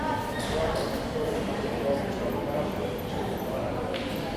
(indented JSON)
{
  "title": "Vilnius Airport, Rodūnios kl., Vilnius, Lithuania - Vilnius Airport terminal",
  "date": "2018-08-09 10:42:00",
  "description": "Basic airport terminal noise, people walking with baggage, talking. Airport announcements.\nRecorded with Zoom H2n, 2CH, handheld.",
  "latitude": "54.64",
  "longitude": "25.28",
  "altitude": "190",
  "timezone": "Europe/Vilnius"
}